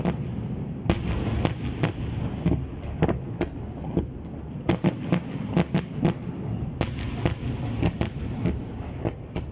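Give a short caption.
Fireworks display with aerial shells bursting in a rapid string of bangs over continuous crackling.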